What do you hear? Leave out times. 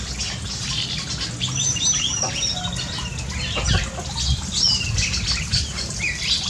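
Several birds chirping and whistling at once, short calls and trills overlapping throughout, over a low steady rumble.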